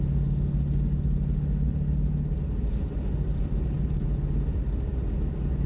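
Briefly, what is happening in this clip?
A car driving along: a steady low engine and road drone that dips briefly a few times.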